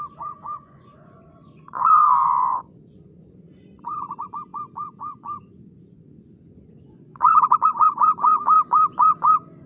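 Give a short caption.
Zebra dove (perkutut) cooing.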